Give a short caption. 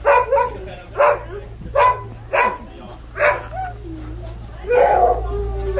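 Sled dogs barking in their kennel runs.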